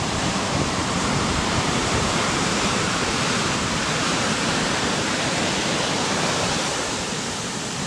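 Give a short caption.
Ocean surf breaking and washing up a sandy beach.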